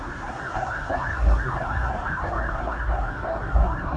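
Fire engine siren in a fast yelp, its pitch sweeping up and down about three times a second, growing loud about half a second in, over the hum of street traffic.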